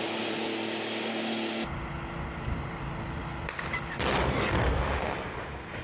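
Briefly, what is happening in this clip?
Explosive demolition charges detonating in a concrete structure.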